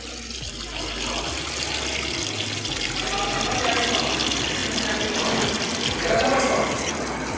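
Water rushing and splashing from the inlet into the drum of a Realme 6.5 kg top-load fully automatic washing machine as it fills at the start of a wash cycle, growing slightly louder over the few seconds.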